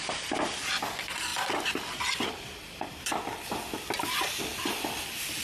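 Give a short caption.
Metal utensils clinking and scraping irregularly against a pan on a camping gas stove, over a steady sizzle of food frying.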